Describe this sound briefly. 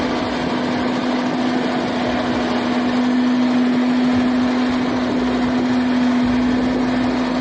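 Heavy truck diesel engines running steadily as a Ural 6x6 stuck axle-deep in mud is pulled by a KAMAZ on a tow cable.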